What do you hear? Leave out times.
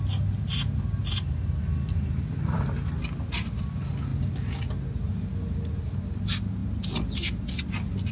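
Aerosol spray can of rust-inhibiting top coat paint hissing.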